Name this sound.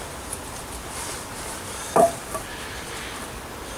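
wooden poles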